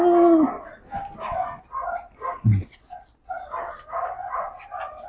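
A group of puppies yipping and whimpering in many short, high cries as they play and scramble together.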